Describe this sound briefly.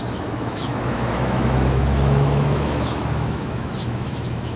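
Distant Coaster commuter train rolling by, its diesel locomotive a low steady drone that swells and fades. Small birds give many short, high chirps throughout.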